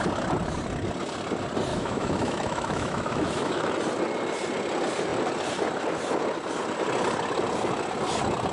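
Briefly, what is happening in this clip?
A train running on the rails: a dense steady rumble with regular short clicks from the wheels.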